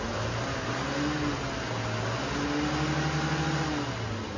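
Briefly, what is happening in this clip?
Triumph Spitfire Mk3's four-cylinder engine running, revved up and down again and again.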